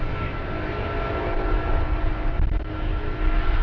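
Fixed-wing aircraft engines running loud over a deep rumble, with a steady high whine and a few lower steady tones held throughout.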